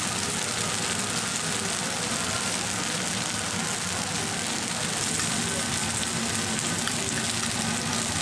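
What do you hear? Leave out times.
Takoyaki balls frying in oil in a takoyaki griddle: a steady sizzle.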